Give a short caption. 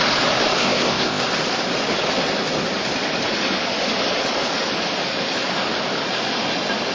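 Container wagons of a long, loaded freight train rolling past: a steady rumble and rattle of wheels on the rails.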